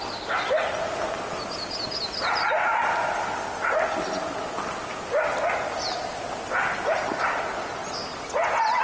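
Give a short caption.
Coyotes yipping and barking again and again in short rising yelps, at times several voices overlapping in a chorus, with a few faint bird chirps above them.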